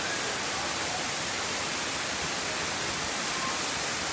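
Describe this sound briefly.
Artificial waterfall pouring off a rock grotto into a swimming pool.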